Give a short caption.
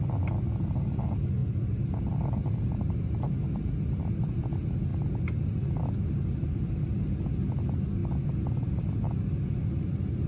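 Steady, loud rumble of a Boeing 777-300ER's GE90 engines and rushing air, heard inside the cabin under takeoff power.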